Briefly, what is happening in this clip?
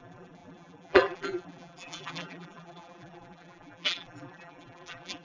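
Kitchen clatter: a string of sharp knocks and clinks as dishes and glassware are handled and set down.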